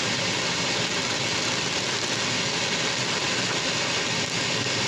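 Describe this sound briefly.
Heavy rain on a moving car's roof and windshield with tyres hissing on the wet road, heard from inside the car.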